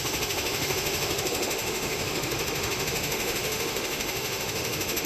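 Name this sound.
helicopter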